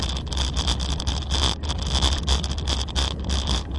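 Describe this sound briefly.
Bicycle tyres rolling along a dirt-and-gravel track, with wind rumbling on the microphone.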